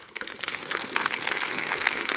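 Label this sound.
applause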